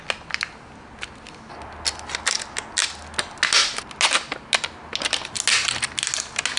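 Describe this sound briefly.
Clear plastic wrap being crinkled and peeled off a bicycle pedal by hand. The irregular crackling starts sparse, grows busy, and ends with a dense burst of crinkling.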